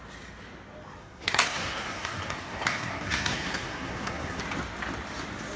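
Ice hockey faceoff: a sharp stick clack about a second in as the puck is dropped and won. Then skate blades scrape and carve the ice, with repeated sharp clacks of sticks on the puck and ice.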